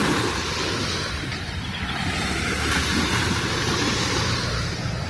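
Small waves washing onto a sandy beach in a steady, even wash, with wind rumbling on the microphone.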